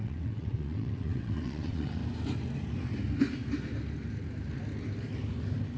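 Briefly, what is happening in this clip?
Steady low rumble of engines running in the background.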